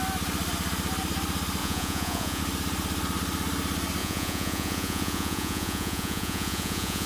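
Engine-driven band sawmill running steadily with a fast, even putter while its blade cuts lengthwise through a teak beam.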